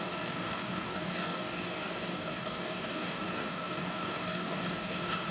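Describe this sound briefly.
A CNG garbage truck's engine idling steadily, with a few scattered sharp clicks and knocks.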